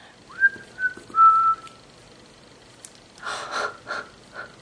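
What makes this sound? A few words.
whistling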